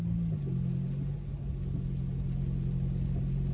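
Car engine and road noise heard from inside the cabin while driving: a steady low hum whose pitch steps down about half a second in, over a constant rumble.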